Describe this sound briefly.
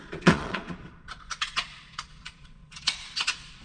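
About a dozen sharp, irregular cracks and clicks, some with a short ringing tail, at an indoor pistol range, over a faint steady hum.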